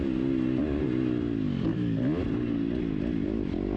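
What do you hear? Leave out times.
Dirt bike engine revving hard, heard up close from a GoPro mounted on the bike or rider: its pitch climbs and drops again and again as the throttle is opened and shut through the lap.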